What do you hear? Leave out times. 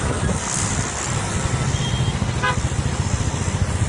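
Highway traffic noise heard while riding among motorcycles: a steady low rumble of engines and wind on the microphone, with short horn toots now and then.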